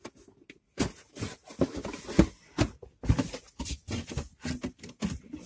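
A cardboard subscription box and its packaging being handled and opened: irregular rustling, crinkling and tearing, cutting off abruptly near the end.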